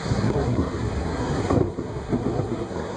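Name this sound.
ocean surf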